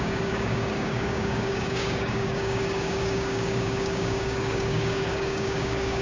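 Steady hum of factory production-line machinery: one constant mid-pitched tone over a low rumbling drone, with a few faint clicks.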